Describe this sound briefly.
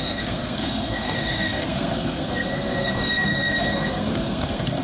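Small 15-inch gauge steam locomotive running slowly past.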